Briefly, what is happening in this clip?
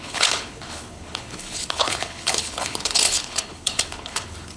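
Clear plastic cash envelopes crinkling and rustling as they are handled and turned on the rings of a leather six-ring binder folio, with a few sharper clicks.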